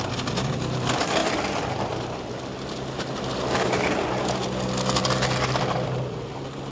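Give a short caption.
Snowmobile engines passing one after another, each swelling in loudness and fading as it goes by, with the engine note rising and falling.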